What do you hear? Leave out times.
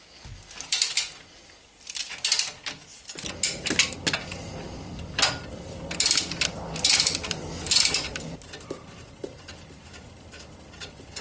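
Metal tools clinking and a socket wrench working as a 19 mm brake caliper carrier bolt is loosened and turned out by hand. Scattered sharp clicks and knocks.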